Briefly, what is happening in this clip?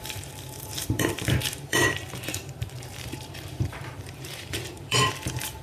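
Metal potato masher mashing peeled bananas in a glass bowl.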